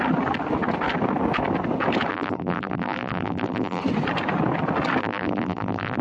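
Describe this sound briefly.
Wind buffeting a microphone held out of a moving passenger train's window, over the running noise of the coaches on the track, with frequent sharp clicks.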